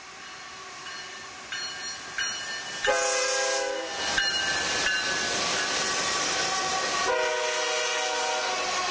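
A BNSF freight train led by GE ES44DC diesel locomotives sounds its multi-chime air horn as it passes. There is a loud blast about three seconds in, a short toot a second later, and another long blast near the end. The engines and rolling wheels grow steadily louder as the locomotives come alongside.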